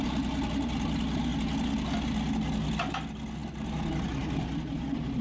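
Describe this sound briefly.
Jagdpanther tank destroyer's engine running steadily at idle.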